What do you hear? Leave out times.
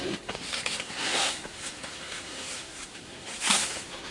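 Close rustling and scuffing handling noise, like clothing and gear shifting inside a fabric ground blind.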